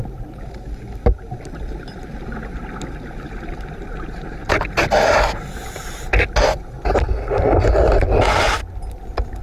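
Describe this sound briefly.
Underwater sound through a GoPro's waterproof housing: a steady muffled rush of water, broken now and then by bursts of a scuba diver's exhaled bubbles.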